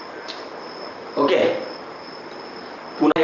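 A cricket chirping faintly and steadily as one unbroken high trill. About one and a half seconds in there is a short vocal sound, and near the end a man starts to speak.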